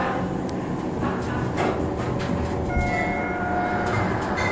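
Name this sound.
elevator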